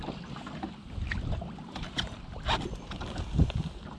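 Wind buffeting the microphone over lapping lake water, with irregular small clicks and knocks from the spinning rod, reel and catch being handled as a fish is brought into the boat.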